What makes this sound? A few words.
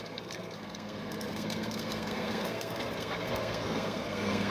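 wood-processing machine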